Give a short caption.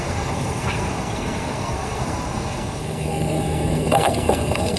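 Steady low rumble and hiss of a canoe under way on calm water while trolling.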